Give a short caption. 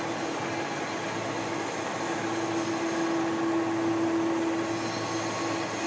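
TOS WHN 13.8 CNC horizontal boring mill running: a steady mechanical hum with one strong, even tone over a wash of machine noise.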